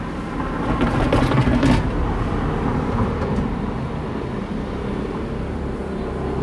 Mingde St., 花壇鄉 - in the railroad crossing
in the railroad crossing, Bird call, Traffic sound, The train passes by
Zoom H2n MS+ XY
Changhua County, Taiwan, 18 March